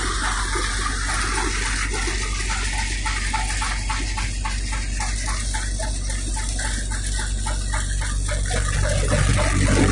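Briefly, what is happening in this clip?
Groundnut thresher running while plants are fed in: a continuous rushing, rattling churn from the threshing drum over a steady low engine drone.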